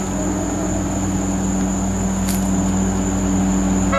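Steady low drone of an approaching diesel commuter train, growing slightly louder; about three and a half seconds in, the locomotive's multi-note air horn starts sounding, the loudest thing here.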